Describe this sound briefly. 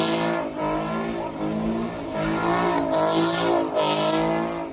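Car engine revving hard while spinning its tyres in donuts, the revs climbing and dropping again and again.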